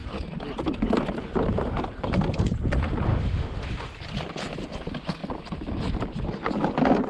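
Footsteps through grass and wheat stubble with rustling, and plastic full-body goose decoys being picked up and carried. Wind rumbles on the microphone, strongest at the start and near the end.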